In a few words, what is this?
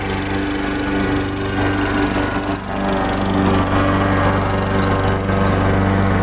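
lawn mower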